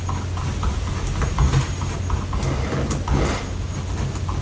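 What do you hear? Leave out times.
Pen writing on paper: faint, irregular scratches and small ticks, over a steady low hum.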